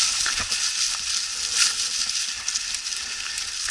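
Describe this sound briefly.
Mountain bike tyres rolling through dry fallen leaves on a dirt trail: a continuous crunching and crackling, with many small clicks and knocks, louder in stretches.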